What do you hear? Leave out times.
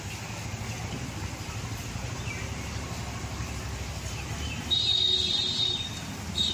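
Street sounds on a flooded road: a steady low engine hum of two-wheelers moving through the water.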